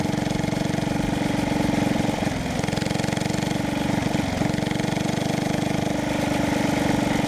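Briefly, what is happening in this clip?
Briggs & Stratton 5 hp single-cylinder flathead engine with an open header exhaust, driving a go-kart under load.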